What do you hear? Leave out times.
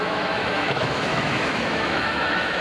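Skateboard wheels rumbling on a wooden vert ramp, with crowd voices and chatter in a large echoing hall.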